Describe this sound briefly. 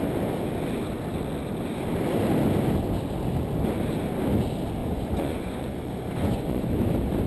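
Airflow buffeting a GoPro action camera's microphone on a paraglider in flight.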